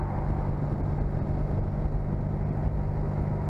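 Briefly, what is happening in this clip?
A 1996 Honda CMX250C Rebel's air-cooled 234 cc parallel-twin engine running steadily while cruising.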